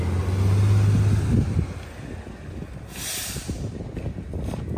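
Rear-loader garbage truck's diesel engine pulling away, loud for the first second and a half and then easing off. About three seconds in comes a short hiss of air brakes as the truck stops, followed by scattered clunks and rattles.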